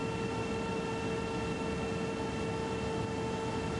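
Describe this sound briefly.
Steady aircraft engine and airflow noise heard from inside a refueling tanker.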